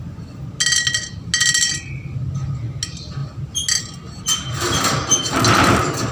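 Wire rabbit cage rattling in several sharp, ringing clinks as a Holland lop rabbit bumps and pushes against the bars. About four seconds in comes a longer rustling scrape.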